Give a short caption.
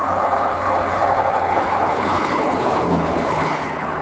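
Class 158 diesel multiple units running along the line, one after the other.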